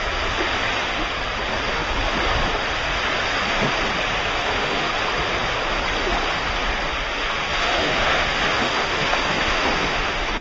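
Steady wash of small waves on a shoreline, with some low wind rumble on the microphone; it cuts off sharply near the end.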